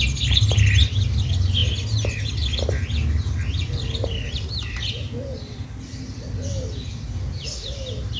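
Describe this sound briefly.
Background birds chirping busily, many short high chirps overlapping.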